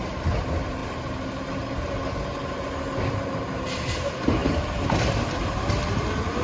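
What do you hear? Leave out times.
Labrie Expert automated side-loader garbage truck on a Crane Carrier chassis at work.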